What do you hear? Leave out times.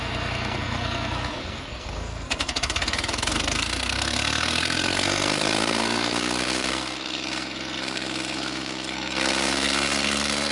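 Diesel tractor engines of a John Deere 5050 and a New Holland 3630 revving hard under heavy load in a tug-of-war, pitch climbing in long rises.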